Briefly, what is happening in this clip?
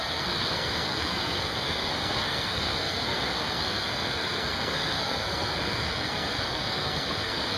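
Steady rush of high-running water, swollen after days of heavy rain. First a river's flow surges across rapids.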